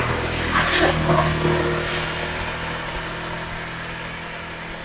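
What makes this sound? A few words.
vehicle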